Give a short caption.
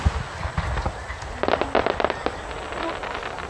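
A large aerial firework shell bursts with a deep boom.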